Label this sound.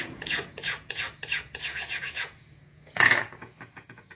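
file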